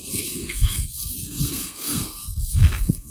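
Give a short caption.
Whiteboard being wiped clean with a duster: a run of rubbing strokes.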